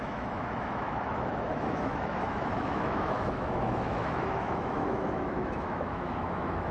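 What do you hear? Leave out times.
Steady motorway traffic: heavy lorries and cars rolling past, a continuous tyre-and-engine road noise that swells gently as each vehicle draws close.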